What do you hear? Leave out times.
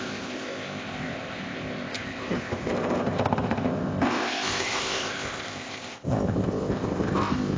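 Moto3 racing motorcycles' single-cylinder 250 cc four-stroke engines running in the pit lane. One is revved.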